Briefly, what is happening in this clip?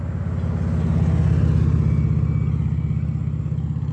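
A motor vehicle approaching along the road and passing close by.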